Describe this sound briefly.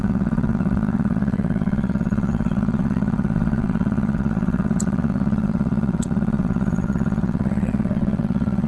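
An engine on a fishing boat running steadily at one constant speed, with no change in pitch.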